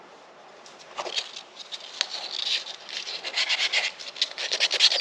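Sandpaper rubbed by hand over a wooden knife handle: short rasping strokes begin about a second in, scattered at first, then quicken into a fast, even back-and-forth.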